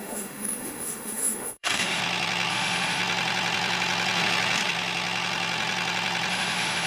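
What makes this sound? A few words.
toy motor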